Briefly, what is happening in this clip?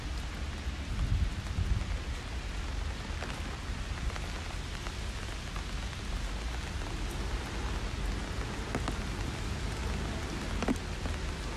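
Steady rain falling on a city street: an even hiss.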